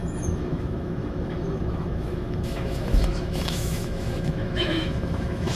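Inside a Daegu Metro Line 3 rubber-tyred monorail car pulling away from a station: a steady rumble of the running gear with a faint motor hum, and a few knocks, the loudest a short rattle near the end.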